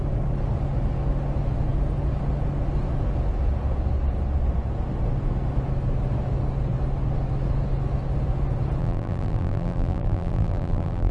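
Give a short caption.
1967 Austin-Healey 3000 Mk III's straight-six engine, fed by twin SU carburettors, running as the car drives along the road, with wind and road noise. The engine note steps up and down a few times.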